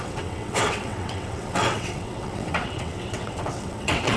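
Laptop battery pack being handled and fitted into its bay under the laptop: about five short hard-plastic clicks and knocks, the last two close together near the end as it is pressed into place.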